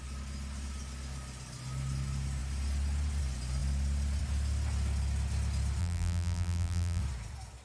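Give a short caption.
A 1973 Datsun 510's carburetted four-cylinder engine running as the car drives up and pulls in, a low rumble growing louder as it nears.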